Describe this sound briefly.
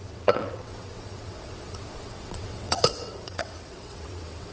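Chrome magician's cups and bowls clinking against each other and being set down on the table in a cups-and-balls routine.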